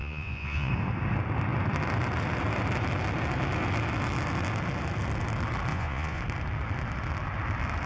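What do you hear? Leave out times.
Twin jet engines of an F-15 fighter at full afterburner on a take-off roll: a loud, steady rumble with crackle.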